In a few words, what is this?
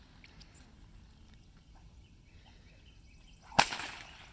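whip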